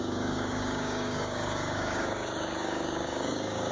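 An engine running steadily at a low, even speed, its tone shifting slightly about three and a half seconds in.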